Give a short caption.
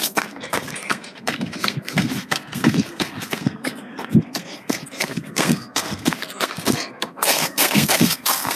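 Footsteps on a rocky, sandy shore: a quick, irregular series of scuffs and clicks.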